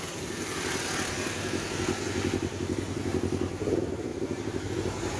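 Motorcycle engine running steadily while riding, with road and air noise.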